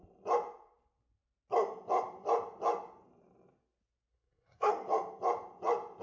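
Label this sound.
dog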